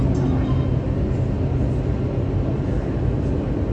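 Airbus A320neo's jet engines heard as a steady low roar as the airliner climbs away after takeoff.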